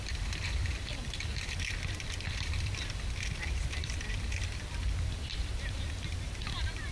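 Wind rumbling on the microphone, with scattered faint taps and one sharp smack about five and a half seconds in: hands striking the volleyball during a beach volleyball rally.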